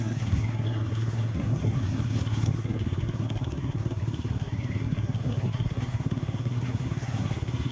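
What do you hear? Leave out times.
Motor vehicle engine running steadily, with a constant low hum and road noise, while it tows a rider on a rope.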